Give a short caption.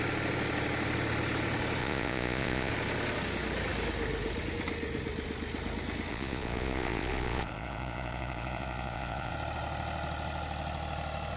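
Fiat 480 tractor's three-cylinder diesel engine running steadily as the tractor pushes soil with its front blade.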